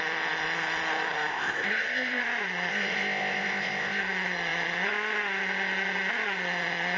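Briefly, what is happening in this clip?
Radio-controlled truck's motor heard from on board.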